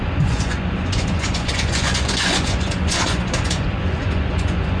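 Wrapper of a Panini Prizm football card pack crinkling and tearing as it is opened by hand: a run of sharp crackles lasting about three seconds in the middle, after a small click near the start.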